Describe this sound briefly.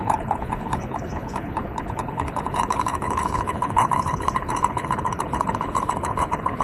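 Small model live steam engine fired from a copper vertical boiler, running steadily and spinning a wooden propeller.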